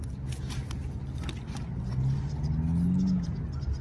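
A motor engine running over a steady low rumble, its pitch rising for a second or so about two seconds in, with scattered small clicks.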